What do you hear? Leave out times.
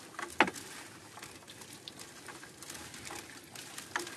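Water pattering and dripping with scattered light knocks as a wet gill net is hauled in over a boat.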